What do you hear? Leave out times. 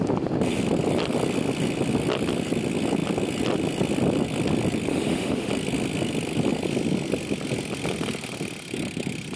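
Bicycle riding noise picked up by a handlebar-mounted camera: a steady rush of tyres on the road and wind on the microphone, with frequent small clicks and knocks from the bike.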